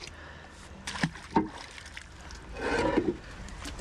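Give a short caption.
Heavy rusty steel slab, an old piece of canal siding, being dragged out of the water over a wet concrete edge: a few knocks.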